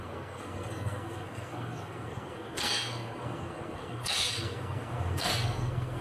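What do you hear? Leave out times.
Indian ringneck parrot giving six short, sharp screeches at uneven intervals.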